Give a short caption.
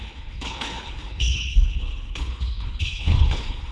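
Squash rally: the ball striking rackets and the court walls in sharp cracks at uneven intervals, with short high squeaks from players' shoes on the wooden court floor.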